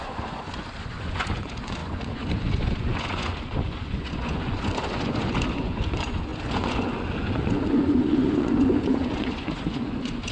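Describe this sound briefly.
Wind rushing over a GoPro microphone while a Haibike Xduro Nduro e-mountain bike rides down a rocky trail.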